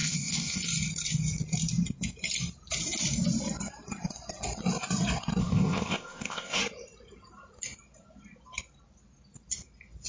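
Close eating sounds: chewing and wet mouth noises with small crackles, as grilled chicken and a flour tortilla are torn apart by hand and eaten. It goes much quieter about six and a half seconds in, leaving only a few soft clicks.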